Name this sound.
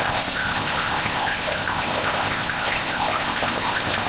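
creek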